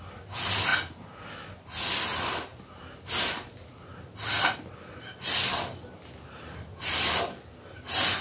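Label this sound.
blown air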